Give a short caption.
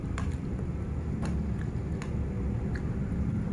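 A metal spoon clicking and scraping against a plate several times, irregularly, with chewing, over a steady low hum.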